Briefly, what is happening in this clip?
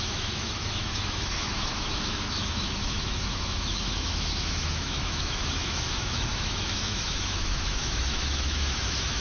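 Street traffic on a wet road: cars passing with a low engine rumble that swells and fades, over a steady hiss of tyres on wet pavement.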